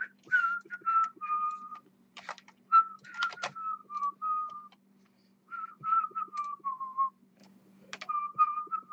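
A person whistling a tune in short phrases of held notes that step gently downward, with a few keyboard taps and mouse clicks in between.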